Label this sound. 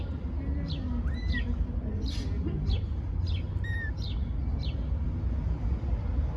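bird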